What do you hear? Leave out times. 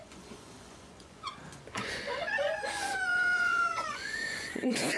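A cat yowling at a stranger outside the glass door, several long, drawn-out wails, some falling in pitch.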